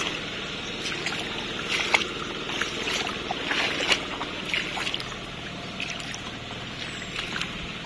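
Shallow water in a flooded rice paddy sloshing and trickling, with irregular short splashes that come less often in the second half.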